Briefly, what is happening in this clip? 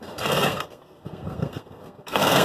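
Sun Special industrial sewing machine stitching a bag seam in a series of short stop-start bursts.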